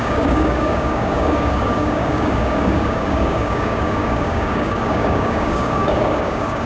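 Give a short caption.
MTR Tseung Kwan O line M-train heard from inside the carriage, running at speed through the tunnel under the harbour between Quarry Bay and Yau Tong.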